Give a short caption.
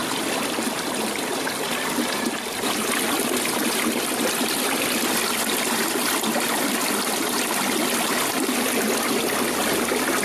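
Running water trickling and splashing steadily. Its tone shifts a few times.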